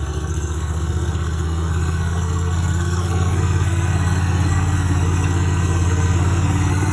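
Bad Boy commercial walk-behind mower's engine running just after a recoil start, the throttle being pushed up: the steady engine note grows gradually louder, with a slight rise in pitch near the end.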